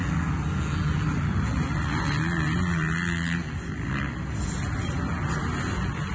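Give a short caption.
A pack of motocross dirt bikes racing on sand, many engines revving up and down over one another in a loud, continuous din.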